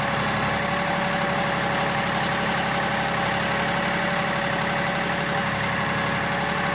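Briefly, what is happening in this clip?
Kioti CK3510 compact tractor's diesel engine running steadily.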